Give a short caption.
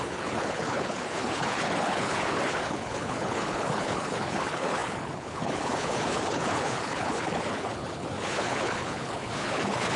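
Sea surf breaking on a sandy beach.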